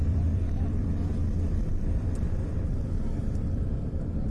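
A car driving along a road, heard from inside the cabin: a loud, steady low rumble of engine and tyre noise.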